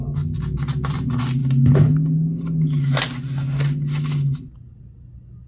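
Scissors snipping through a paper envelope: a run of short, sharp cuts and paper crinkles over a low steady hum, all stopping about three-quarters of the way through.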